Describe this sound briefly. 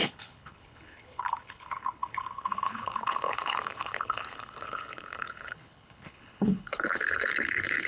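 Tea being poured into small glass tea glasses in several pours, with clinks of spoons and glass on saucers.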